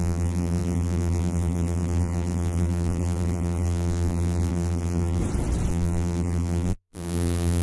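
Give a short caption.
Steady, even hiss with a low rumble from a pot of chicken cooking on the stove.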